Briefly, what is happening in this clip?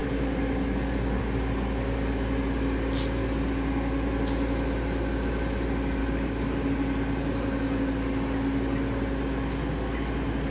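Genie GTH telehandler's diesel engine running steadily at raised revs as the machine drives.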